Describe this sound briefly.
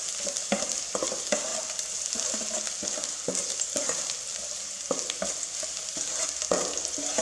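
Minced garlic frying and sizzling in hot oil in a stainless steel pot, with a metal ladle stirring and scraping against the pot.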